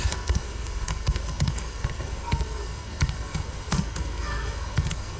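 Computer keyboard keys tapped slowly and irregularly while a command is typed, a few dull keystrokes a second, one sharper stroke about three and a half seconds in.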